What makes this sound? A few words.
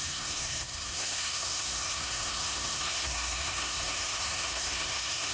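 frying food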